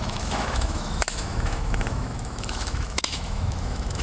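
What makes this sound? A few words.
handclap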